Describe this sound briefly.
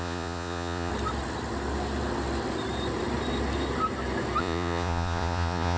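Heavy diesel earthmoving machinery running, a steady deep engine rumble with scattered short high squeaks.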